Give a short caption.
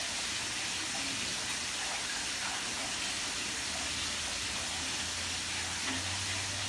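Chicken frying in oil in an electric skillet: a steady sizzle with a few faint pops.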